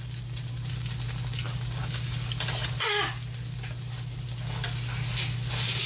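Buttered bread rolls sizzling as they toast in a frying pan, with small ticks as they are shifted about by hand. A brief high squeak about two and a half seconds in, over a steady low hum.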